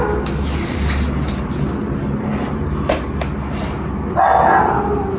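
A dog barks twice, once at the start and again about four and a half seconds later, over a low steady hum. A single short tick comes between the two barks.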